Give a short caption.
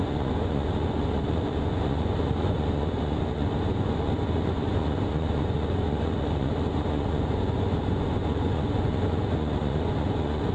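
Robin DR400 180's four-cylinder Lycoming engine and propeller running steadily in cruise flight, heard from inside the cabin as a loud, even drone.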